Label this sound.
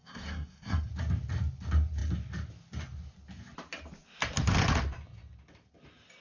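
hammer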